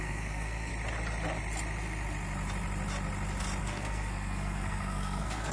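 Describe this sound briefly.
JCB 3DX backhoe loader's diesel engine running steadily while the backhoe arm digs. Its hum swells and eases several times as the hydraulics work.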